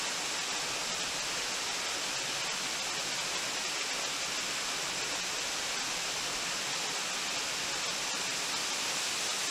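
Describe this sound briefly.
Waterfall pouring onto rocks and into a shallow plunge pool: a steady, unbroken rush of falling water.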